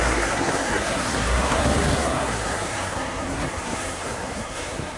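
Wind buffeting the microphone over a steady low rumble that is likely the flatbed truck's diesel engine idling. The heaviest buffeting dies away about halfway through.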